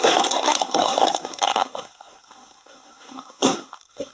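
Beer poured into a glass: a loud splashing pour for about two seconds, then the rising head of foam fizzing more quietly, with a short louder noise about three and a half seconds in.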